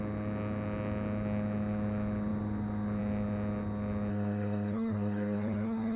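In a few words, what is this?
electric motor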